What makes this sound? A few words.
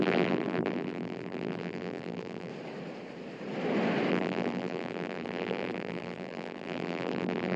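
ocean waves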